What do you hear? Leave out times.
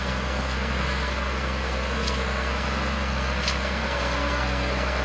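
Case IH Steiger 500 tractor's diesel engine running steadily under load while pulling a Tiger-Mate cultivator through the soil.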